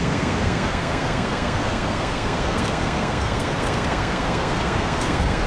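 Steady hiss of sea surf. A few faint clicks of chopsticks on a plate sound over it, and a low bump comes near the end.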